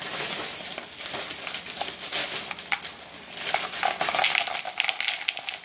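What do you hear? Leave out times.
Plastic cereal-bag liner crinkling as it is pulled open.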